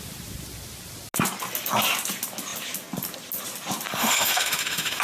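A dog making short, irregular sounds that start suddenly about one and a half seconds in, after near silence.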